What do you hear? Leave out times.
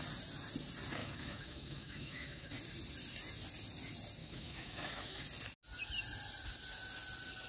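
Steady high-pitched insect chorus, like crickets or cicadas, faint throughout.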